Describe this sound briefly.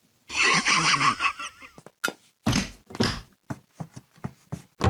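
A vehicle passing by.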